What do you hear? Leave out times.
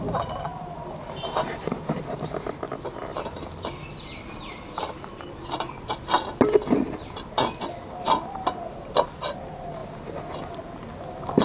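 Pomeranian puppies eating from a stainless steel bowl: a run of sharp clicks and clinks against the metal.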